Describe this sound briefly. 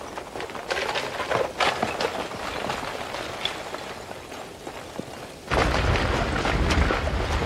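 Lava blocks at an advancing lava flow front crackling and clinking with a sound like breaking glass.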